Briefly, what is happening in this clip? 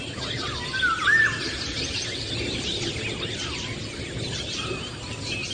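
Birds singing: many quick chirps.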